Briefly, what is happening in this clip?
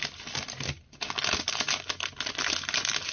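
Clear plastic bag crinkling while a stack of cardstock die cuts is slid out of it: a quick run of small crackles and rustles.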